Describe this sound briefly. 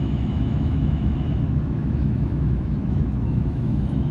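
A vehicle engine idling nearby, a steady low rumble.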